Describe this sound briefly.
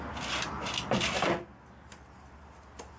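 Sharp clicks and knocks of pliers and a fresh brass casting being knocked free of the moulding sand against a metal tray.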